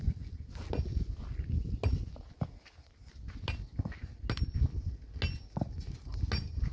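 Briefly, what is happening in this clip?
A dog eating from a lump of food on a rock, chewing and crunching.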